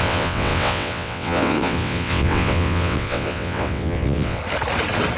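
Wind buffeting the microphone under a constant low rumble, with irregular splashing as a hooked fish thrashes at the water's surface beside the boat.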